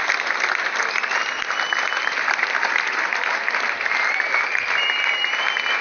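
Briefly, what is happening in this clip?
Concert crowd applauding steadily, a dense patter of clapping, with a few high held whistles from the audience over it.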